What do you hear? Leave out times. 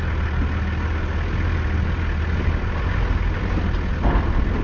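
Toyota Land Cruiser Troop Carrier (Troopy) engine running steadily: a continuous low hum with no change in pace.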